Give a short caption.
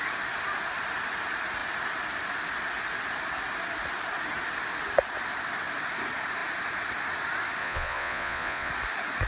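Tall waterfall falling freely onto rocks: a steady, even rush of water.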